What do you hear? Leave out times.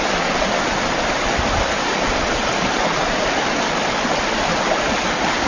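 Shallow rocky stream running over stones and small cascades: a steady, even rush and babble of water.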